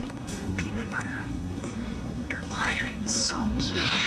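A man whispering softly, too faint for the words to be made out, over a steady low hum.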